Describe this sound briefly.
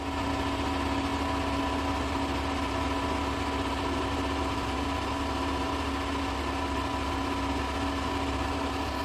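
Crane lorry's engine running to drive the truck-mounted crane's hydraulics, a steady drone with several held tones.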